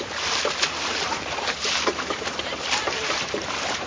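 Water sloshing and splashing against a small boat's hull as it moves through choppy water, in an irregular run of splashes.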